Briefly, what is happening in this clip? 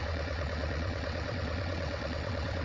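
JCB 3DX backhoe loader's diesel engine running steadily while its backhoe digs and swings earth.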